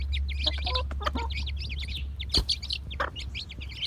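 A brood of chicken chicks peeping in a rapid, continuous chorus of high chirps while they peck mealworms from a hand, with a few lower clucks from the mother hen and one sharp tap a little past halfway.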